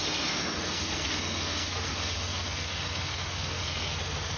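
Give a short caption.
Freight train of autorack cars rolling past close by: a continuous rumble and hiss of steel wheels on rail, with some wheel squeal and clicks.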